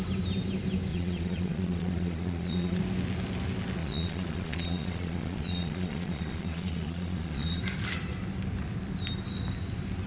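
Pickup truck engine running steadily at low speed while it slowly backs an Airstream travel trailer, with birds chirping over it every second or so and a single sharp click near the end.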